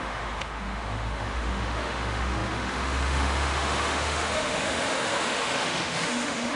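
Road traffic passing on the street, with a heavy truck driving by close to the microphone: its low engine rumble and tyre noise build from about halfway through and pass by near the end.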